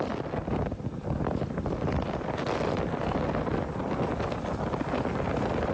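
Strong wind buffeting the microphone on a boat moving fast over the sea, a loud ragged rushing noise.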